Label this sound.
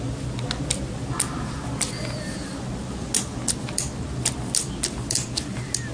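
spray bottle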